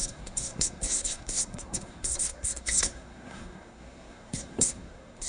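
Marker pen writing on a paper flip chart: a run of quick, short strokes for about three and a half seconds, a pause, then a few more strokes near the end.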